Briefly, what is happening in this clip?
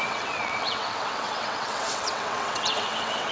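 Birds chirping and calling over a steady outdoor hiss.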